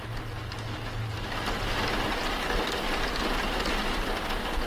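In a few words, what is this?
rain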